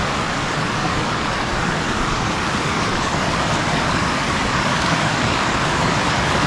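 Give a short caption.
Shallow mountain creek running over rocks in small cascades: a steady rush of flowing water.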